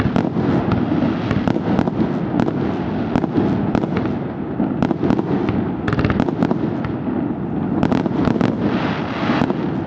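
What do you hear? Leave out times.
Fireworks firing continuously: a dense, rapid run of sharp cracks and pops over a steady rushing noise.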